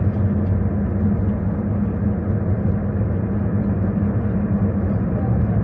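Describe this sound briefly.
Car being driven at a steady pace: engine and road noise heard from inside the cabin as a steady low rumble.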